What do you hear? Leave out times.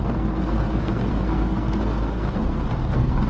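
Heavy thunderstorm rain pelting a car's windshield and roof, heard from inside the car, a steady dense hiss with a low hum underneath.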